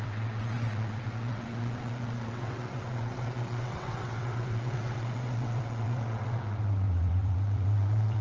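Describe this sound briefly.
Off-road four-wheel-drive vehicle's engine running at fairly steady low revs under a steady hiss of tyre and wind noise.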